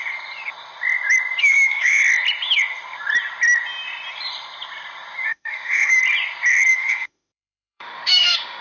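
Blackbird singing: a run of whistled phrases that rise and fall in pitch, with short high squeaky notes between them, stopping about seven seconds in. After a brief silence a blue jay gives two harsh, repeated calls near the end.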